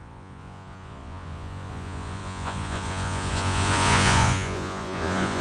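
Small motorcycle engine running and growing louder over a few seconds, with a rushing noise that swells twice toward the end.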